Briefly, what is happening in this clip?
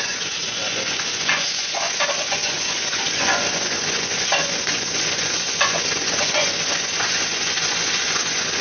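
Tilapia fillets sizzling in hot lard in a cast iron skillet: a steady high hiss dotted with small crackles and pops, as the spice crust blackens.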